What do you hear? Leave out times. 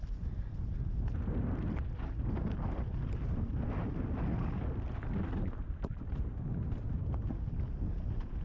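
Wind buffeting the microphone of a camera on a Banshee Rune mountain bike as it descends a dirt singletrack at speed, with tyre rumble over dirt and roots and scattered clicks and knocks from the bike.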